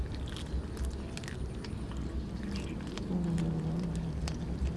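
Cats chewing raw fish from a metal tray: wet smacking and sharp clicks of teeth on flesh and bone. A low, drawn-out hum lasts about a second, starting around three seconds in.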